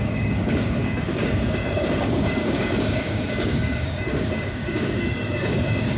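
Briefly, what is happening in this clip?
Double-stack intermodal freight train rolling past at a grade crossing: a continuous heavy rumble of steel wheels on rail, with a clickety-clack over the rail joints.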